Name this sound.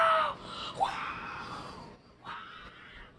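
boy's scream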